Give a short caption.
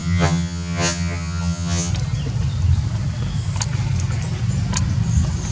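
Outdoor ambience: a steady low rumble with a handful of short, sharp clicks scattered through it.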